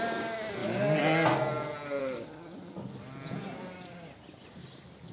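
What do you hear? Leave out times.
A flock of sheep bleating.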